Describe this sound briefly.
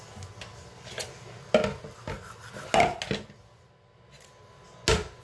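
Manual toothbrush scrubbing teeth, a steady rasping close to the microphone.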